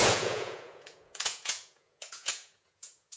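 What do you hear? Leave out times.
Swiss K31 straight-pull rifle firing 7.5x55mm Swiss rounds.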